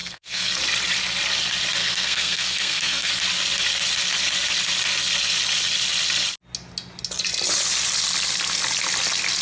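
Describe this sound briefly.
Cubed carrots frying in oil in a wok, crackling with scattered pops and the scrape of a wooden spatula and wire-mesh strainer as they are scooped out.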